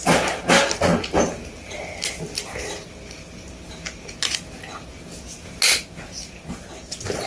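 Small hard-plastic toy capsule being handled as someone works it open: scattered soft clicks and rustles, with one sharp plastic click about five and a half seconds in, the loudest sound.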